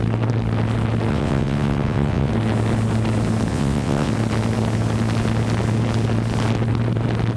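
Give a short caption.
Steady hum of a quadcopter drone's motors and propellers, heard through the camera it carries, holding one unchanging pitch.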